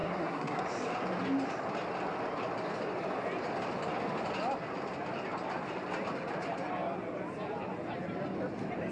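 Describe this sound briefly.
Hurricane steel roller coaster trains running over the track, a steady clattering rumble with a few sharp clicks, over a crowd's voices.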